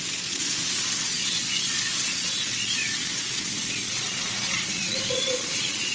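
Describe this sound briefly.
Steady hissing sizzle of steak and juices cooking on a hot stone slab.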